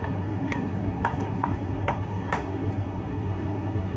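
A wooden spoon tapping and scraping against a ceramic dish and an aluminium cooking pot while coconut milk is scraped in and stirred: about six light, sharp knocks at irregular intervals over a low steady hum.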